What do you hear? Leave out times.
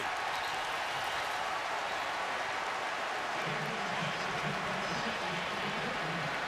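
Steady noise of a large football stadium crowd.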